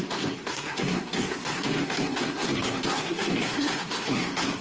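Old sewing machine running: a rapid, even clatter of stitching strokes, several a second. Its drive belt is slack, according to the family.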